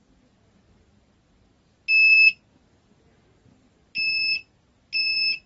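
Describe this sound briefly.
Homemade long-range metal detector's buzzer beeping in a single high tone as a metal object is held over its search plate, signalling that it detects the metal.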